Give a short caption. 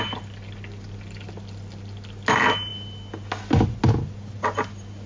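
Hot water poured from an electric kettle onto tea leaves in a porcelain gaiwan.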